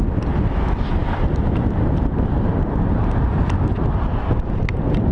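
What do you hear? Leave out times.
Wind rushing over the microphone of a camera held out of a moving car's window, over steady road and car noise. A few faint clicks stand out now and then.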